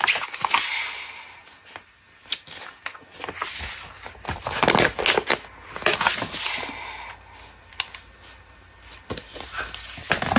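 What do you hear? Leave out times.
Paper stickers being peeled off their backing sheet one at a time and stuck onto a magazine page, with the sheet rustling.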